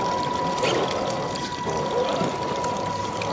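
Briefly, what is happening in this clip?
Water trickling and dripping down a wet rock face, with a thin steady whine and a few sharp knocks.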